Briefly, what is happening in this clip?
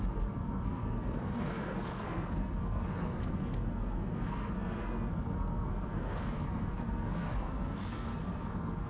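Steady road and tyre noise from a car driving along a highway.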